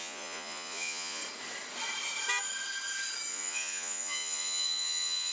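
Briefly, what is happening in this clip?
Double-stack intermodal freight train rolling past close by. Its steel wheels squeal in shifting high-pitched tones that come and go over the steady rolling clatter of the cars.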